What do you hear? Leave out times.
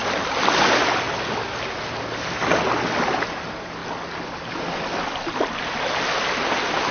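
Wind blowing across a sailboat's deck and over the microphone, with the sea washing around the boat at anchor.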